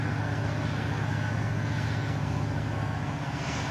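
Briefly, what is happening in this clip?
Tugboat's diesel engine running steadily under load while pushing a loaded gravel barge.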